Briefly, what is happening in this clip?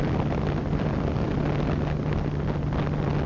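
Wind rushing over the onboard camera of a radio-controlled model aircraft in flight, with a steady low hum underneath.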